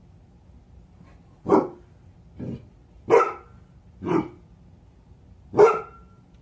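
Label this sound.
dog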